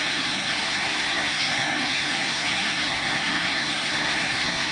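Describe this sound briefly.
Sawmill machinery running steadily, a continuous even mechanical noise from the saw rig's motor and blade.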